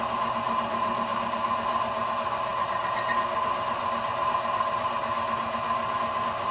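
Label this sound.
milling machine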